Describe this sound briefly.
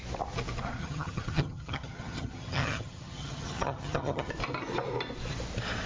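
Hand carving chisel scraping and paring into a wooden board in short, irregular strokes, with a few sharp ticks of the blade.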